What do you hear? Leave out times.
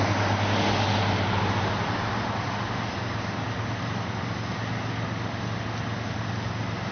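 Fire engine running at idle with a steady low drone.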